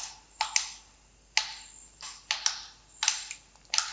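Plastic control sticks of a toy RC truck's handheld remote being flicked, giving a string of sharp clicks about two a second at uneven spacing. No motor answers, as the truck's batteries are flat.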